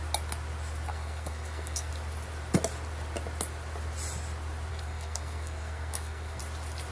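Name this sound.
dog chewing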